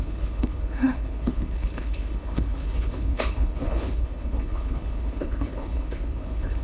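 Close-up mouth sounds of chewing a bite of roast turkey leg meat: soft wet smacks and small clicks, with a sharper click about three seconds in.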